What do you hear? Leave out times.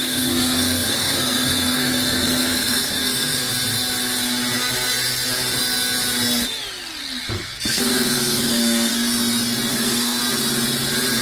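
A few light clicks and taps of hand work on a rusty steel bar.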